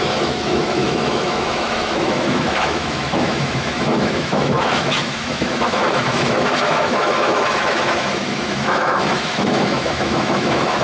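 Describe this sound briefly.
Dog blow dryer at a self-service dog-wash tub, switching on suddenly and running with a steady hiss of air, blowing over a wet dog's coat; the sound swells briefly now and then as the nozzle moves.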